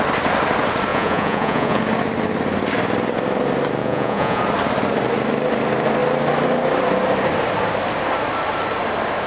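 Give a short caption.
Busy city street: a steady wash of road traffic noise with indistinct voices mixed in.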